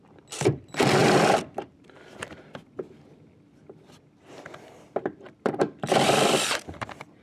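DeWalt 20V cordless impact driver with a 14 mm socket, run in two short bursts, about half a second in and again around five and a half seconds in, hammering loose and backing out a seat belt anchor bolt. Small clicks and handling knocks come between the bursts.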